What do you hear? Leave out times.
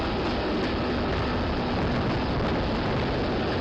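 Train running at speed, heard from an open coach window: wheels on the rails and rushing air, with the Class 66 diesel locomotive's GM two-stroke V12 engine working under power.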